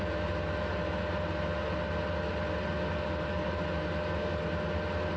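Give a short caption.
Harrison lathe running with its chuck spinning while an insert-tipped tool turns a steel pin: a steady machine hum carrying several fixed tones.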